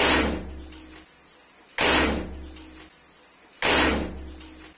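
Homemade calcium carbide bottle gun firing three times, about two seconds apart. Each shot is a sharp bang as the gas ignites inside the plastic bottle and blasts out of the pipe barrel, dying away over about a second.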